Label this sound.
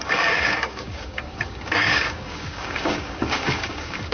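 ratchet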